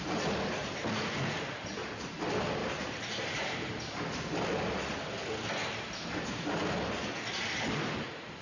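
Hamrick Model 600D-S stainless steel case packer running: a dense clatter of knocks and thumps, with a surge of noise about once a second as the machine cycles.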